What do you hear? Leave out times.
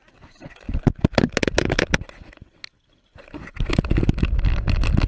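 Handling noise from a loose action camera.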